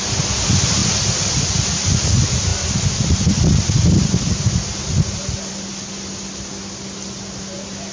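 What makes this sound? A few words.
wind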